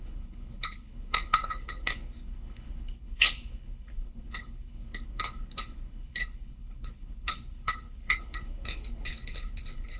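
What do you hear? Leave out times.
Balisong (butterfly knife) being flipped: the handles and blade knock and clink together in quick, irregular metallic clicks, each with a short ring.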